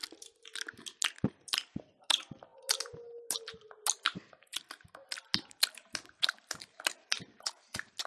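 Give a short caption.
Close-up chewing and lip smacking as several people eat smoked pork and rice with their hands, a steady run of small wet clicks and crunches.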